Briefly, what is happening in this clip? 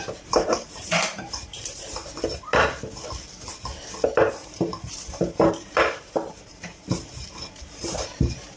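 Wooden rolling pin working dough on a granite countertop.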